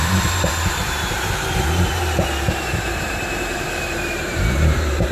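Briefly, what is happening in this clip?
BMW Z4 sDrive20i's turbocharged four-cylinder engine blipped a few times on a popcorn exhaust tune, each rev falling away with sharp exhaust pops and cracks on the overrun. A high whine slides slowly down in pitch underneath.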